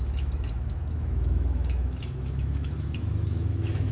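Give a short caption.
Engine crane's steel lifting chain clinking and rattling in scattered light clicks as it is handled and unhooked from the lifting sling, over a steady low hum.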